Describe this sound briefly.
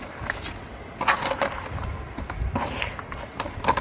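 A hand squelching and slapping through fish pieces coated in thick, wet masala marinade in a large metal pot, in irregular strokes as the paste is worked into the fish.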